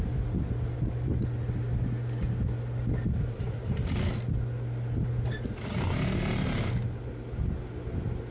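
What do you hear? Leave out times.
Industrial flatbed sewing machine stitching a folded fabric bag handle: a steady motor hum under a fast run of needle strokes.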